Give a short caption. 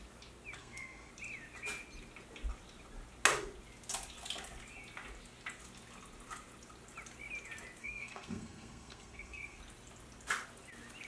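Eggs frying in oil in a nonstick pan with a faint sizzle, broken by sharp clicks and knocks of eggshells cracked on the pan and a utensil tapping the pans.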